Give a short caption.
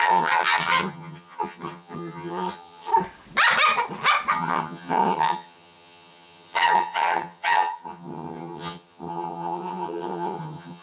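Italian greyhounds growling and barking while play-fighting.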